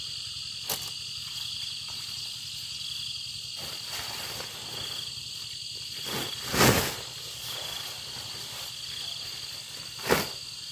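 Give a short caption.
Steady chorus of insects.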